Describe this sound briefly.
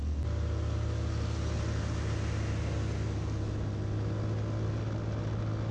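A Yamaha Mio Sporty scooter's small single-cylinder four-stroke engine runs under load on an uphill ride.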